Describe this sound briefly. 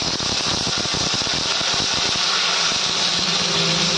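Ground spice paste frying in mustard oil in a steel kadai, a steady sizzle throughout as it is stirred with a spatula.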